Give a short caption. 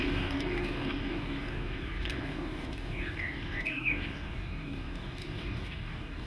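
Jeep Cherokee's 2.2-litre diesel engine pulling away and fading into the distance, leaving a quiet forest background with short bird chirps.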